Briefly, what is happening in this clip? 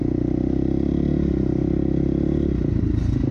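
Off-road vehicle engine running steadily under load, its pitch shifting slightly now and then, with clatter and scraping mixed in.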